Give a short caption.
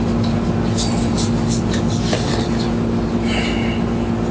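A steady low hum throughout, with short rustles and scrapes of hands pressing and rubbing over a cotton T-shirt on the back and shoulders.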